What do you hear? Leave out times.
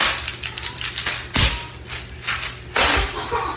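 Bare feet stomping on a tile floor right by the microphone.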